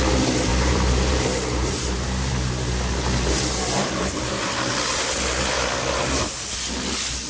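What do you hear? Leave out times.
Electric high-pressure plunger-pump car washer running, its motor and pump humming steadily under the hiss of the water jet.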